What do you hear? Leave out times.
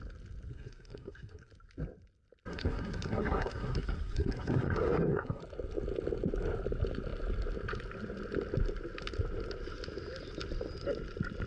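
Muffled underwater water noise on a GoPro Hero 8 filming below the surface.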